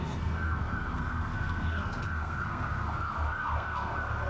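An emergency vehicle siren sounding a steady high note, with a few short falling sweeps a few seconds in, over the low, steady running of the fire engine.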